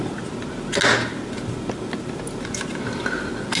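Hands working the plastic housing of a smart plug apart. There is one sharp plastic click about a second in, faint rubbing and handling after it, and a few small clicks near the end.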